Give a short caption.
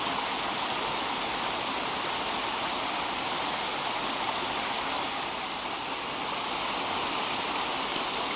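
Steady rush of stream water spilling over rocks.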